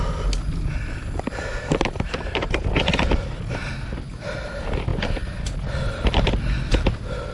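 Wind rumbling on the microphone of a bicycle on a climb, with the rider panting hard in a quick steady rhythm. Sharp clicks and rattles from the bike come in two clusters, around a third of the way in and again near the end.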